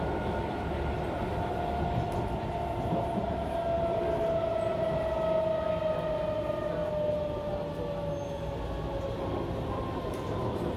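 SMRT Kawasaki C151 train heard from inside the carriage: the traction motors whine over the rumble of the wheels on the track, and the whine slowly falls in pitch as the train slows. Near the end a two-note chime sounds.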